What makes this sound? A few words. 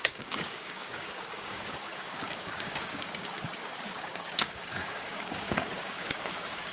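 creek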